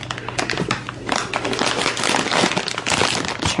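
Crinkling of a plastic-lined potato chip bag being handled and turned in the hand, a run of irregular crackles.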